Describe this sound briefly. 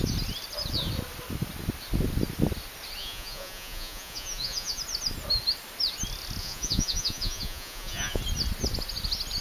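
Dawn chorus of songbirds: many short, high, repeated trilling phrases overlapping throughout. Several bursts of low rumble on the microphone come and go and are the loudest thing at times.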